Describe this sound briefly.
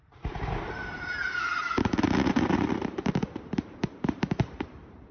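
Aerial firework shells bursting.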